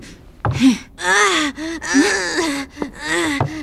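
A boy's voice groaning and gasping in pain: a short gasp, then three strained moans in a row, from a burning pain in his shoulder.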